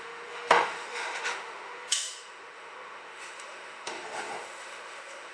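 A ceramic plate set down on a wooden tray with a sharp knock and short clatter about half a second in, then a crisp high click and, a couple of seconds later, softer clinks of metal tongs working in a steel frying pan.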